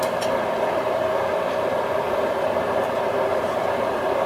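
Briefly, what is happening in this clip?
Steady mechanical hum with a rushing noise, unchanging throughout.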